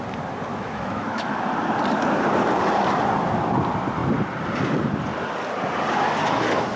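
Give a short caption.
Diesel train approaching.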